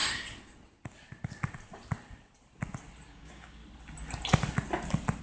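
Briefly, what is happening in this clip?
Handling noise from a handheld phone being carried while walking: rustling with scattered knocks, clicks and footsteps.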